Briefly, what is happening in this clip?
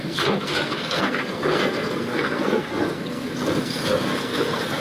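Heavy diesel machinery at work, an excavator loading a tipper truck.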